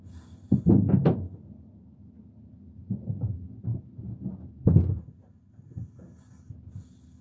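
A few dull knocks and bumps, the loudest cluster about half a second in and another sharp one about four and a half seconds in, over a faint steady hum.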